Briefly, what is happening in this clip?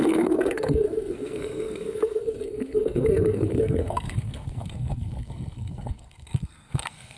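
Muffled underwater rumble and gurgling, as heard through a camera's waterproof housing, with repeated louder surges of scuba exhaust bubbles.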